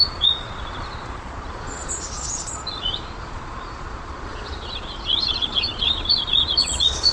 Verne Hill Rd, Portland, Dorset - Verne Hill Rd, Portland
28 April, ~10:00